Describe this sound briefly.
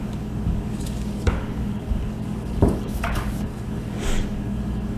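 Several light knocks and clicks as a plastic container of soap batter and a spatula are handled, over a steady low hum.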